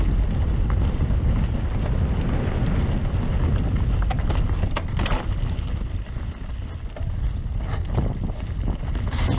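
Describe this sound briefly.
Mountain bike descending a loose dirt trail, heard from a camera riding on the bike: steady wind rumble on the microphone with many short knocks and rattles as it runs over rough ground.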